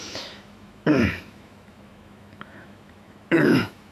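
A person clearing their throat twice, two short gruff sounds about a second in and near the end.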